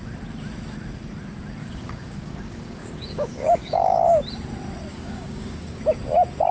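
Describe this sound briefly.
Spotted dove cooing.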